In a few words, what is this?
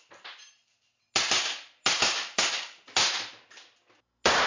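suppressed rifle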